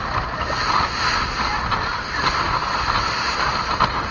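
Motorboat under way, its engine running steadily with wind on the microphone.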